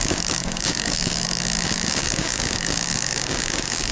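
Fishing boat's outboard motor running steadily, a low even hum, over a constant hiss of wind and water.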